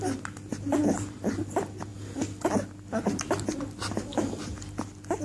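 Newborn puppies suckling at their mother's teats: many quick wet smacks and clicks, with a few faint squeaks.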